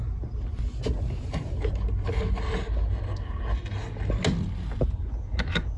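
Hands handling small plastic toys and a small cloth on a shelf: soft rubbing and scraping with scattered light clicks, the sharpest about four seconds in.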